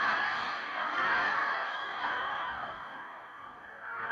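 Racquetball being hit: sharp smacks of racquet on ball and ball on the court walls, each trailing off in a long echo around the enclosed court. The loudest strikes come at the start and about a second in.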